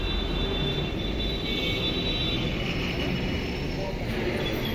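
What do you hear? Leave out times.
City street traffic with buses: a steady low rumble of engines, with high squealing tones coming and going.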